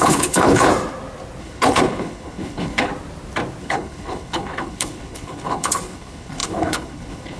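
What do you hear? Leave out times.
Snow Peak Amenity Dome tent being pitched.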